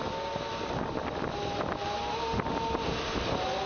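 A few men's voices singing an Armenian church hymn together, holding long notes that step from one pitch to the next. Under them run a boat's motor and wind buffeting the microphone.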